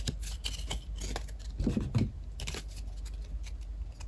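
Trading cards being handled and flipped through by hand: faint sliding and light flicks, with two louder taps about two seconds in.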